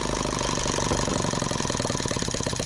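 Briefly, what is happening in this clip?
An electric drill pressed to the flywheel spins over a Microcosm H76 twin-cylinder model gas engine in an attempt to start it: three cranking runs, short.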